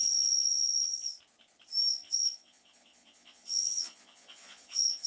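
Toy steam engine's steam whistle blown: one high-pitched toot of about a second and a half, then five short toots, over the quick, even chuffing of its small double-acting engine running on steam.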